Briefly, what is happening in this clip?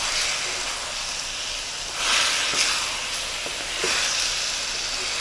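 Raw chicken pieces sizzling in hot oil with fried onions in a kadai, while a wooden spatula stirs and scrapes them around the pan. The chicken is being sautéed dry in oil, with no water added.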